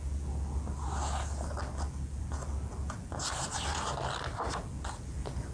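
A picture book's page being handled and turned: faint paper rustles, scrapes and small clicks, busiest about three to four and a half seconds in as the page turns, over a low steady hum.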